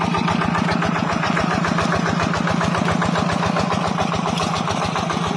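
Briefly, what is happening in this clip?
Engine of a two-wheel walking tractor (e-taek) dragging a net through a pond.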